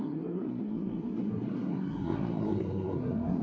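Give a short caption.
Supermono single-cylinder racing motorcycles passing one after another at full throttle.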